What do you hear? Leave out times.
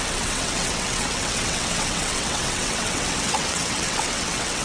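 Steady hiss of heavy rain mixed with muddy flash-flood water rushing across a desert wadi.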